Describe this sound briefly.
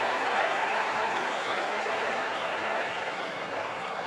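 Stadium crowd applauding and cheering.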